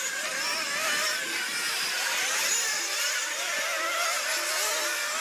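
Several nitro RC buggies' small two-stroke glow engines running at once. Their high-pitched whines rise and fall as the throttles open and close.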